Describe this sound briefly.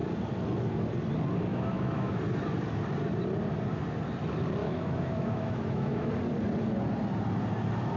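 Lifted Chevy Avalanche's engine running hard and steady as the truck plows through deep muddy water.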